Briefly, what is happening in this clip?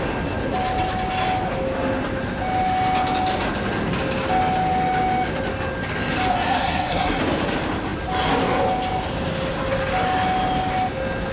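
Railway level-crossing warning alarm sounding: two alternating tones repeating evenly, without a break.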